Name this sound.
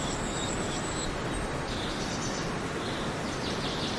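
songbird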